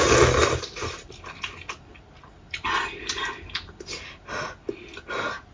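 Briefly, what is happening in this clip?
Close-miked eating: wet chewing and lip smacks on a pan-fried bun.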